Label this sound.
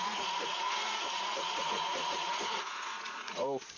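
blender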